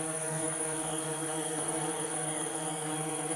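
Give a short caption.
DJI S1000+ eight-rotor drone hovering close by: a steady, many-toned propeller buzz.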